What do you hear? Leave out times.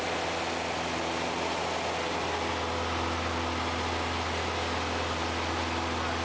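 Single-engine light aircraft's piston engine and propeller heard from inside the cockpit, running steadily and loud, its pitch shifting slightly a few times.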